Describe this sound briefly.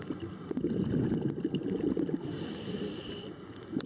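Scuba diver breathing through a regulator underwater, heard through the camera housing: short hissing inhalations alternate with longer low bubbling exhalations, several breaths in all.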